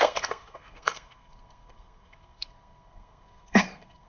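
Plastic cap of a spice jar being twisted and pried open: a quick run of crackling clicks about a quarter second in and another click about a second in. A short vocal noise follows near the end.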